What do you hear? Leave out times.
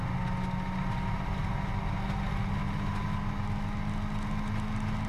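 Mazda MX-5 race car's four-cylinder engine heard from inside the cockpit, pulling hard under acceleration.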